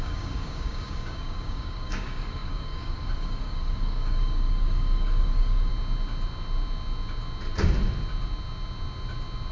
Via Bellosguardo, Trieste, Italy - mashines time
9 September, 00:19